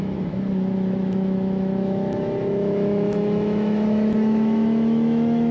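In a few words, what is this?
car engine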